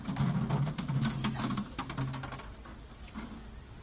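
Hollow plastic containers knocking and clattering as they are handled and stacked, a quick run of sharp knocks over a low steady tone, busiest in the first two and a half seconds and then dying away.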